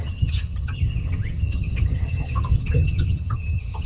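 A steady, high-pitched insect chorus drones on, with short bird chirps repeating every second or so, over a low background rumble.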